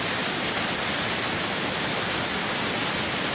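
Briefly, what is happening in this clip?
Muddy floodwater of a flash flood rushing and crashing down a steep, rocky stream bed: a steady, loud rush of water.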